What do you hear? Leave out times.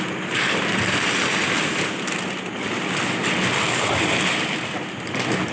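Clear polythene wrapping rustling and crinkling in uneven bursts as it is handled and pulled off a hard-shell suitcase, with a few sharp clicks.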